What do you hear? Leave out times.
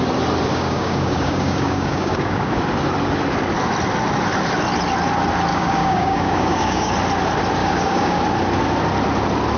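Go-kart engine heard on board during a race, running hard. Its pitch rises and falls repeatedly as the kart accelerates and slows through the corners.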